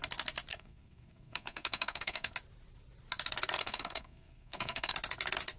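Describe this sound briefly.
Wind-up clock being wound.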